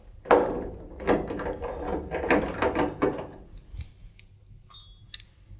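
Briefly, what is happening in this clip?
Screwdriver undoing the screws in a tumble dryer's sheet-metal back panel, in four spells of quick clicking turns with short pauses between.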